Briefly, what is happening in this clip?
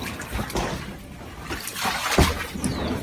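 Water trickling from a hose into a tub of coffee cherries while the cherries and water are stirred.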